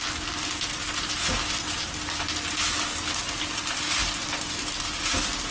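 Curried rice and onions sizzling quietly in a frying pan over gentle heat, with a few light knocks as it is tossed and stirred.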